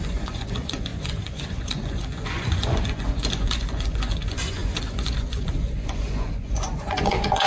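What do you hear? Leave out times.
Scattered small metal clicks and clinks as a compression tester's hose adapter is unscrewed and screwed into the glow-plug holes of a diesel engine's cylinder head during a compression test.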